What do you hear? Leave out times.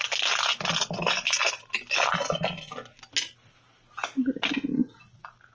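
Foil booster-pack wrapper being torn open and crinkled in the hands.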